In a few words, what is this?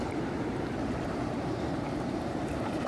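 river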